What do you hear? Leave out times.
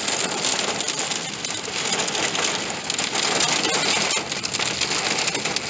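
Heavy rain pelting the car's roof and windshield, heard from inside the car: a dense, steady hiss thick with tiny taps.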